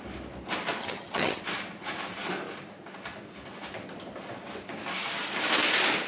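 Handling noise from a length of plastic push-fit water pipe being held and shifted along the top of a wall cupboard: a few knocks about half a second in, then a longer, louder scrape near the end.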